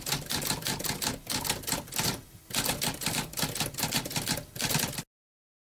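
Typewriter keys clacking in a fast, uneven run of strokes, with a brief pause about halfway through, stopping suddenly about five seconds in.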